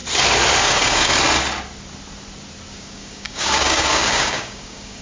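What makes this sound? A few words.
toy motor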